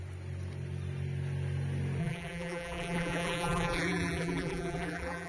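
A motor vehicle passing on the road: a steady engine hum that builds into a loud rush of engine and tyre noise about three and a half seconds in, then fades and cuts off abruptly near the end.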